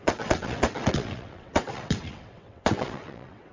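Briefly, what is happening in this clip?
Pyro Specials 'Kiss from Hell' consumer fireworks battery firing.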